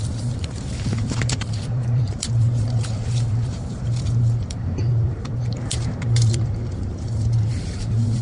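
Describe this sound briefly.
Ripe tomatoes being picked by hand from the vine: leaves rustling, with a few sharp clicks of stems snapping. Under it runs a low hum that rises and falls.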